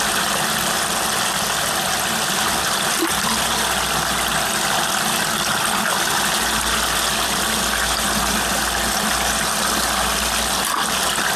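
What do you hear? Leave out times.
Water swirling and draining down a whirlpool vortex hole.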